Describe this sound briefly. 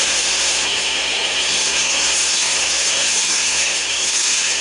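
Table saw blade cutting into a spinning teak post, turned by a cordless drill on a table-saw lathe jig.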